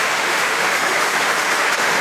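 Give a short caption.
A large audience applauding steadily, breaking out right as the final note ends.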